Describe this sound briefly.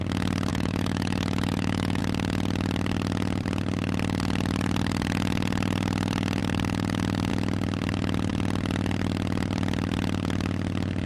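Harley-Davidson Forty-Eight's air-cooled V-twin running through Vance & Hines exhausts at a steady engine speed.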